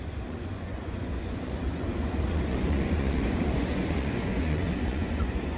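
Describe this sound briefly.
Freight train passing close by.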